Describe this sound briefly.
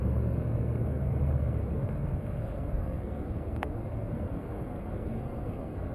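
Low, uneven outdoor rumble of street traffic and wind on the microphone.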